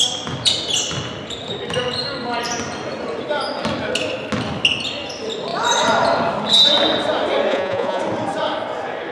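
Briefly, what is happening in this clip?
Basketball bouncing on a hardwood gym floor with sneakers squeaking, under the voices of players and a small crowd echoing in a large hall.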